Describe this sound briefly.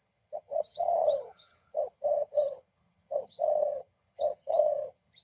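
Spotted doves cooing.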